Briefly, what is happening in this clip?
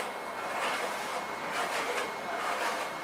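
Hairbrush bristles drawn through long hair in several faint, swishing strokes.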